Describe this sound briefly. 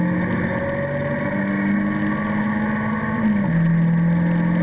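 Race car engine heard from inside the stripped cockpit under hard acceleration.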